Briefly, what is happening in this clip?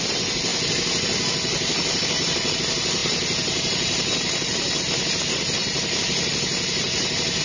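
Band sawmill running and its blade ripping lengthwise through a teak log: a steady mechanical drone over a high, hissing sawing noise.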